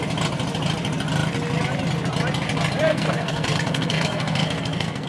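Portable fire pump's engine running steadily at speed, with shouting voices over it; the sound fades out near the end.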